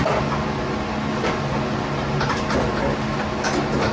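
Plastic bonnet panel of a Kubota BX2370 tractor knocking and rubbing against the radiator support as its tabs are worked into their slots: a few light knocks and scrapes, the sharpest right at the start.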